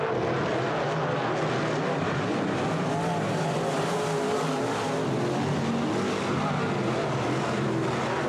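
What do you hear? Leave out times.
Several dirt-track semi-late model race cars running hard on the oval, their V8 engines sounding loudly and without a break, rising and falling in pitch as the cars pass.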